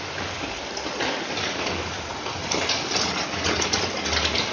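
Heavy rain falling, heard from under an umbrella: a steady dense hiss with scattered sharper drop taps.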